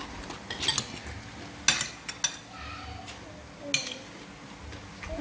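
Metal spoons clinking and scraping against ceramic plates and a soup bowl, with a few separate sharp clinks, the loudest about one and a half seconds in.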